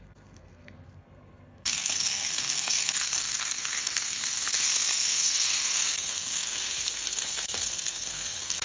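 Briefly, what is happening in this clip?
Sharp cracks and clicks as a cooked spiny lobster's shell is pulled apart by hand, and a knife cuts on a wooden board.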